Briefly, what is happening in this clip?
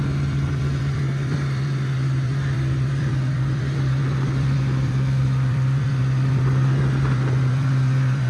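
Snowmobile engine running under way.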